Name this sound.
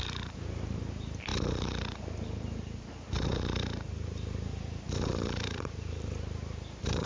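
cat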